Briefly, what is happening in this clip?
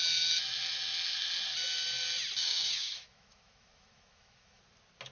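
Small electric screwdriver backing out the screws that hold a PlayStation 4's power supply.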